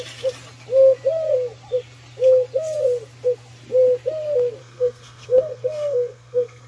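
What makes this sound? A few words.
dove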